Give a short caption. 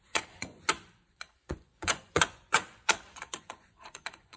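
Kick starter of a Honda Lead 100 two-stroke scooter worked again and again for a compression test. The engine turns over without catching, giving runs of sharp clicks and knocks with short pauses between kicks.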